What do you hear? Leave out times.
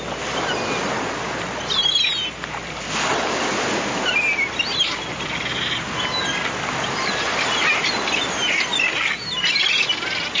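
Sea ambience.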